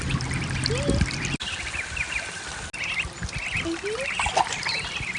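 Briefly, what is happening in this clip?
Ducklings peeping: many short, high cheeps, soft and repeated.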